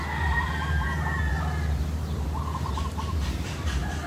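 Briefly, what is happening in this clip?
Chickens calling.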